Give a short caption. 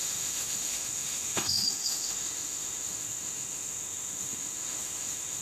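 Steady high-pitched chorus of insects.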